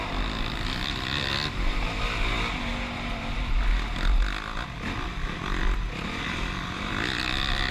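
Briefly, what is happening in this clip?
Motocross bike engine revving up and easing off again and again, its pitch climbing and dropping with the throttle and gear changes, over a heavy low rumble.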